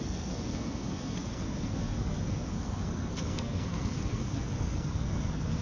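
Steady low background rumble on an open boat, with a few faint clicks partway through and a louder knock near the end.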